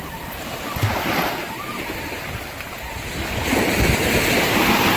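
Waves washing in against the jetty, with wind buffeting the microphone; the wash swells louder about three and a half seconds in.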